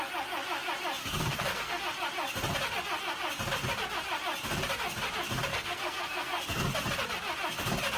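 Cummins 24-valve inline-six diesel cold-starting: a fast rhythmic cranking churn, with uneven deep exhaust pulses from about a second in as the cold engine begins to fire and catch.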